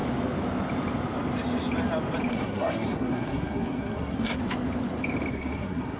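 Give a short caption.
A vehicle driving through a road tunnel, heard from inside the cabin: a steady low engine hum over constant road noise, with a few faint clicks.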